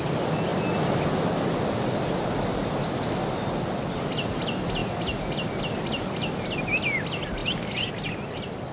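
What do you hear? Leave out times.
Outdoor ambience of scattered bird chirps and insect trills over a steady background hiss.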